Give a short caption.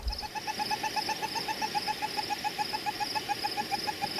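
Male western toad giving a long run of rapid, evenly spaced chirps, the territorial call of a male in a breeding aggregation. A steady high insect trill goes on behind it.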